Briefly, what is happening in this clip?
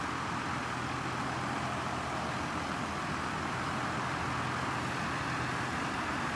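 Diesel tractor engine running steadily under load, pulling a mounted plough through the soil.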